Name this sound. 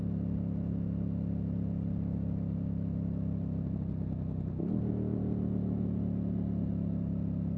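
motorcycle engine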